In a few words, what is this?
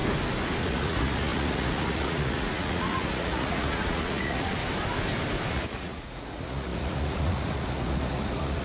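water slide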